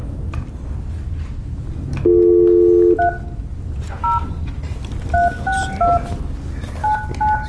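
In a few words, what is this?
telephone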